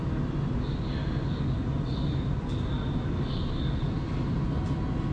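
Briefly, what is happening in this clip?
Metro train heard from inside the car as it pulls out of a station and gathers speed: a steady low rumble, with a high whine that comes and goes and a few faint clicks.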